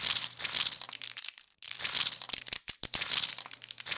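Casino poker chips clicking and clattering as a hand rakes in and stacks them: a dense run of sharp clicks, broken by brief pauses around one and a half and two and a half seconds in.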